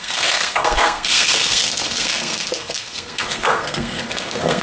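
Clicks, knocks and rustling as a door is unlatched and opened by hand: a sharp click about a second in, then about two seconds of hissing rustle, then scattered knocks.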